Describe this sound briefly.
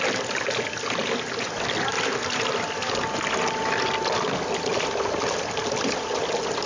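Small tiered garden fountain: water pouring from a spout into a stone basin and trickling on steadily.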